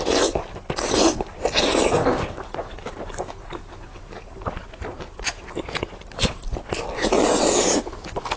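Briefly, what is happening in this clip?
Close-miked eating.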